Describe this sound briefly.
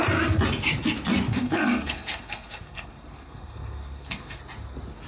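Small dogs, a toy poodle among them, playing together: short bursts of dog vocalizing several times, amid scattered light clicks and knocks.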